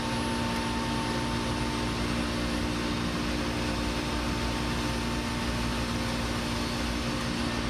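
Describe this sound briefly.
Five-axis CNC router spindle running steadily with an end mill cutting into a wooden block: a steady whine over a constant rush of cutting noise.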